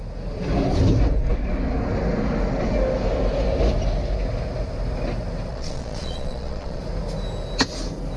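Heavy semi-truck colliding with a box truck at highway speed: a crash about half a second in, then steady heavy rumbling of the rigs and the road, with a sharp click near the end.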